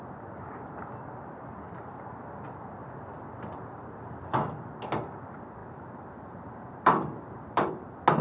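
Knocks of the sheet-metal casing of an LG outdoor air-conditioner unit as its top cover panel is handled: two knocks about four and a half seconds in, then three louder ones in quick succession near the end, over a steady background rush.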